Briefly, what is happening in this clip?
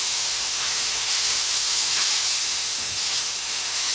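Boneless chicken feet and sliced peppers sizzling steadily in a wok while being stirred and turned with a spatula.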